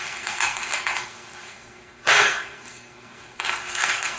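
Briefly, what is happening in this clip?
A long wooden-handled tool scraping and cutting into a spiral of foot-wedged clay on the floor, in rough, uneven strokes.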